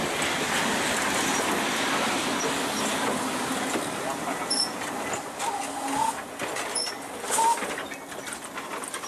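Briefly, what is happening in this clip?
Narrow-gauge steam train passing close by.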